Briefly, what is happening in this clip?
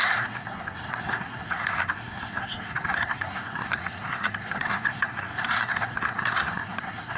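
Storm waves breaking over a seawall and rushing across a flooded road.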